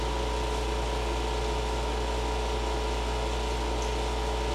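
Window air conditioner running with a steady hum and fan noise, a low drone under two constant mid-pitched tones.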